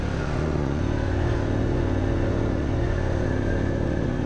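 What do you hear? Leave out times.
ATV engine running at a steady cruising speed, heard from the rider's seat.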